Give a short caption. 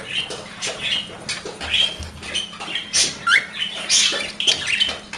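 Pet cockatiels and a budgie chirping and chattering in short, quick chirps, some sliding up in pitch, mixed with scattered light clicks.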